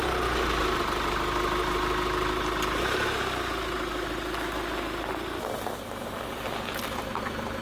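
Chevrolet Colorado ZR2 Bison's 2.8-litre four-cylinder Duramax turbodiesel running steadily just after being started, a little louder at first and easing down after a few seconds.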